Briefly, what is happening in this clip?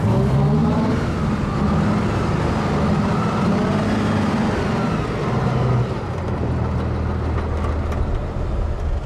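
Heavy 8x8 off-road truck's diesel engine revving up and down repeatedly under load as it crawls over the terrain.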